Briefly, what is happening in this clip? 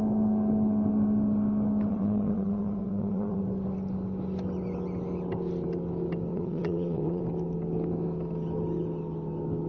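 A boat motor running with a steady hum that starts suddenly, swells louder.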